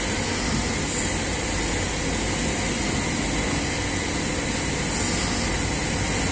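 Steady background hiss with a low hum, with no distinct knocks or clicks.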